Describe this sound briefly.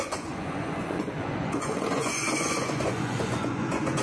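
Stadler FLIRT electric multiple unit of the S-Bahn Hannover rolling past, its wheels clattering and clicking irregularly over rail joints and points under a steady running rumble. A thin high squeal rises at times.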